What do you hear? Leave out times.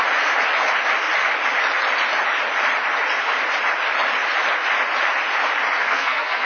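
Large audience applauding, a long unbroken round of clapping at a steady level.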